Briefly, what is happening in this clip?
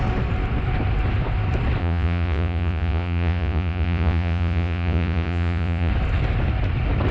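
Steady wind rushing over the microphone, with the running noise of a moving vehicle underneath.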